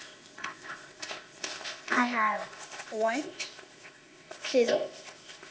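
Sheet of paper folded into a small book, rustling and crackling with small clicks as it is handled and its pages are turned, under a child's voice that begins counting the pages.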